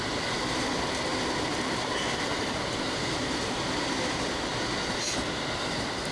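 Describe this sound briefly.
Electric commuter trains running past on the adjacent tracks, heard from inside a stopped train.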